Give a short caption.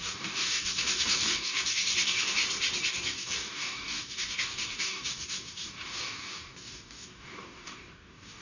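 Thick shaving soap lather being worked over a stubbled face.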